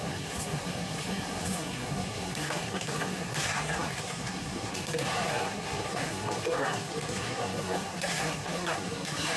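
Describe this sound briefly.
Water poured from a glass into an aluminium pressure cooker of dal.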